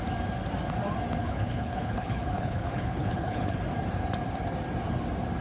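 Cabin noise of a Kaohsiung MRT Red Line metro train running at speed: a steady rolling rumble of wheels on rail with a steady hum over it, and one sharp click near the end.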